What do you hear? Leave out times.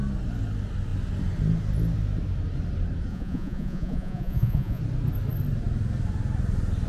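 Road traffic: cars driving past close by, a steady low rumble.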